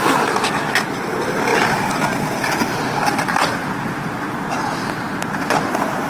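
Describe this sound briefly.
Skateboard wheels rolling on a concrete bowl, a steady rumble that swells as the rider carves, broken by several sharp clacks of the board and trucks.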